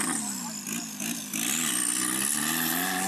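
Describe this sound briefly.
Off-road racing buggy's engine revving hard, its pitch rising and falling over and over as the throttle is worked through the course.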